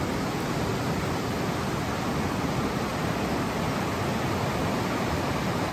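Steady rushing of a river in spate, fast white water swollen by heavy rain, which stops abruptly near the end.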